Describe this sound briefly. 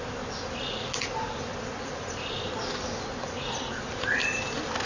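Ratchet wrench clicking as a bolt on the lawnmower's cast side cover is tightened.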